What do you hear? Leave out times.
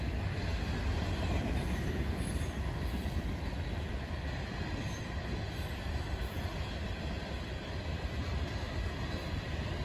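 A freight train's cars rolling past close by, steel wheels on rail making a steady heavy rumble as hopper cars give way to double-stack container well cars.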